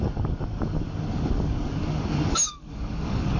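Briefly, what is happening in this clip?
A VL10U electric locomotive hauling a freight train passes close by.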